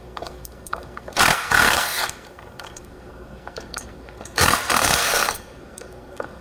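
Cordless drill/driver running a socket on the ignition coil's mounting screws in a motorcycle battery box: two short runs, each a little under a second, about three seconds apart, with light clicks of metal parts between them.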